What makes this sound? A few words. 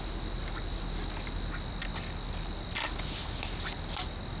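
tripod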